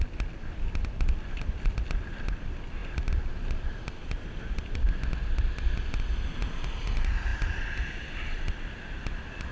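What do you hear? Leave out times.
Wind buffeting the microphone of a GoPro on a moving bicycle, with a gusty low rumble and frequent small clicks and rattles from the bike rolling over the pavement.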